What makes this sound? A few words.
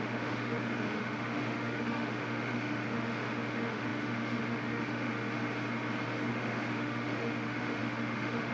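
metal lathe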